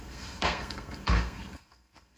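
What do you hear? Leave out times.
Thin plastic produce bag crinkling and rustling as it is handled and filled with greens.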